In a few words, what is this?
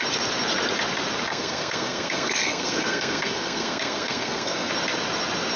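paint brush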